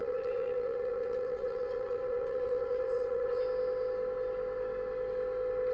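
A steady, unchanging hum on one pitch with fainter higher overtones.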